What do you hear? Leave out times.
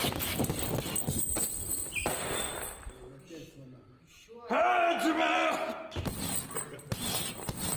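A heavy punching bag being punched and breaking off its hanging mount, coming down on the floor with its chain clattering and ringing.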